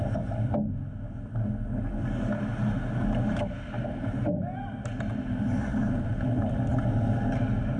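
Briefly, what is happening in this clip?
Ice hockey play close to the net: a loud, steady low rumble with scattered sharp clicks and knocks of sticks, puck and skates on the ice.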